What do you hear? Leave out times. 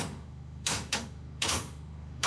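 A hammer striking the steel plate nut on a 16 mm tie bar to tighten it against the formwork.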